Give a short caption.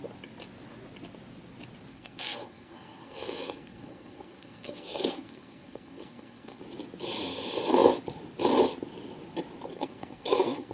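A person eating noodles: a series of short slurps and chews.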